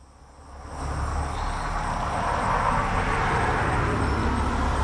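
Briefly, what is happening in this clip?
A vehicle passing.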